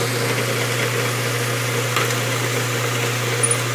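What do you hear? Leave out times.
Food processor motor running with a steady hum, mixing flour, water and a little oil into pasta dough.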